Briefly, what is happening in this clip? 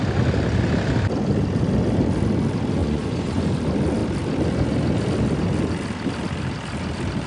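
Tractor diesel engine running under load while pulling a plough through the soil, with a Ford 6410 working the field in the later part.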